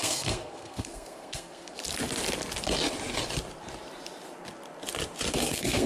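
Folding knife slicing the packing tape along the seam of a cardboard box, with crackling and rustling of tape and cardboard. The sound comes in two spells of cutting, one about two seconds in and a louder one near the end.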